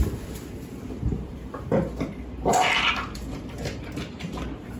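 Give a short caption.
Rottweiler with gastroenteritis retching and vomiting: a few low heaving thuds.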